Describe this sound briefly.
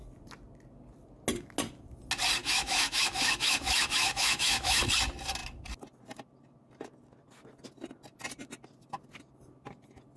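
Hacksaw cutting a metal bicycle tube with quick back-and-forth strokes, in two spells.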